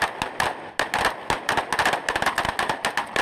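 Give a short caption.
Rapid gunfire from several rifles on a firing line.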